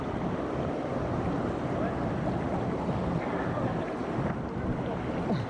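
Steady loud rush of water from a small waterfall and the fast current below it.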